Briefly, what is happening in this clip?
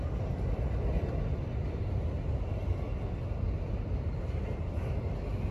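Freight train of loaded-looking hopper wagons rolling past on a curve: a steady rumble of steel wheels on rail.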